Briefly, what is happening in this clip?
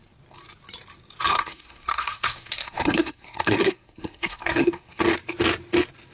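Crushed ice being bitten and chewed close to the microphone.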